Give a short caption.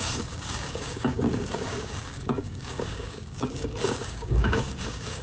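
Food preparation by hand: irregular light clicks, taps and crinkling of utensils, dishes and food being handled, over a steady low background.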